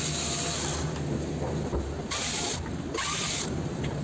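Electric drill-driver backing Phillips-head screws out of an aluminium ballast case: one run of the motor stops about half a second in, followed by three short bursts of about half a second each.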